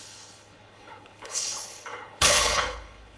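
A loaded barbell is set down onto the gym floor with one heavy thud and a short rattle of its plates, about two seconds in, at the end of a 100 kg deadlift rep. Quick noisy breaths come before it.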